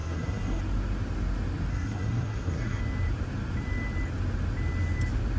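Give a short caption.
Steady low rumble of a car driving uphill, heard from inside the car.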